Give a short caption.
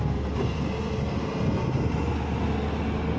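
Crawler excavator's engine running while its steel tracks clank and squeal.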